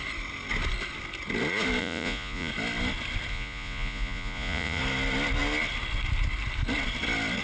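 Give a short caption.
Two-stroke dirt bike engine revving up and backing off again and again while being ridden, heard close up from a camera on the handlebars.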